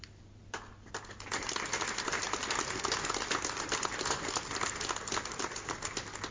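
Audience applauding: a few scattered claps about a second in, quickly building into full applause that thins out near the end.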